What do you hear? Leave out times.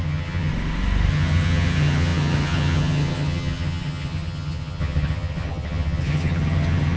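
A motor vehicle's engine running nearby, its pitch shifting up and down as it revs.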